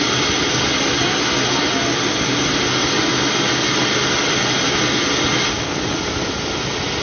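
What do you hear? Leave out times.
Band sawmill running, its blade cutting through a large log to rip off a thick live-edge slab: a loud, steady noise of motor and blade in the wood.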